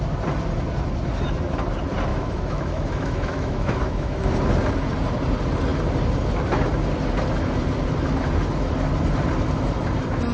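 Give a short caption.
Diesel-hauled train running, a steady rumble of engine and wheels heard from a coach window.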